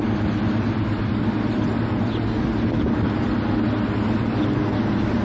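Cessna Grand Caravan single-engine turboprop droning steadily as it climbs out after takeoff, with a low, even propeller hum.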